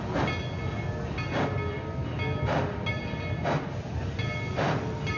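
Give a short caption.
Steam locomotive working toward the listener.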